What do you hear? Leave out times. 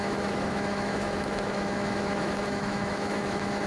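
Motor and propeller of an FPV model aircraft, heard from its onboard camera.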